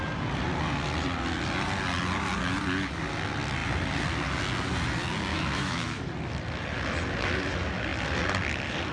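Several motocross bikes racing around a dirt track, their engines revving up and down and blending into loud, continuous engine noise.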